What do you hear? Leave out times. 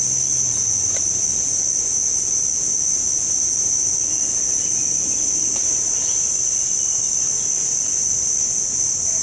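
Insect chorus.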